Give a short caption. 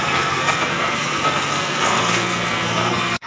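JCB backhoe loader's diesel engine running under load as its front bucket pushes against a building's concrete front, with a dense clatter of work noise.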